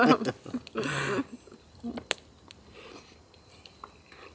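The tail of a spoken word and a short vocal sound about a second in, then quiet eating: a few faint clicks of forks on plates about two seconds in.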